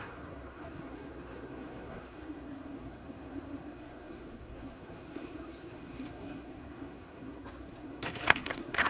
Cardano Street, Pavia, Italy - woman stealing the recorder...
this is more a socially-oriented testimony than a field recording. Might be off-topic but worth the case to post it here, as representative of social environment. Originally intended to record sounds of the street, the recorder was put on a window sill at ground floor. I was standing few meters away. An old woman passes by and intentionally puts the recorder in her pocket. When asked to give it back she justified with meaningless responses "is it a phone?" " ah... interesting thing" and heads away qietly. I was intentionally keeping quiet to understand her reactions.